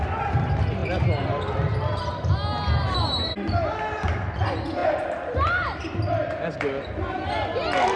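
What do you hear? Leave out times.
Basketball game in a gym: the ball bouncing on the hardwood court during play, with shouting voices from players and spectators echoing in the hall.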